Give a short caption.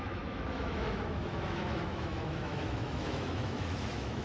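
Airbus A350 jet airliner with Rolls-Royce Trent XWB engines climbing out at takeoff power directly overhead, a loud steady jet roar. Faint tones inside the roar slowly fall in pitch as the aircraft passes and moves away.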